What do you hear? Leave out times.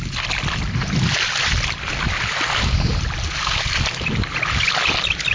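Wading through shallow muddy marsh water and thick floating water plants such as water spinach: a steady run of irregular sloshing, splashing steps, with the leaves and stems brushing and rustling.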